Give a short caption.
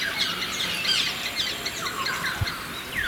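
A chorus of several wild birds chirping and calling, many short overlapping calls, over a steady thin high-pitched tone.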